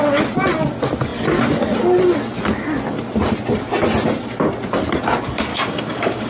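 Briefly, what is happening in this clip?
Irregular clicks and knocks of plastic compost-tumbler parts and hardware being handled during assembly, with short snatches of a voice.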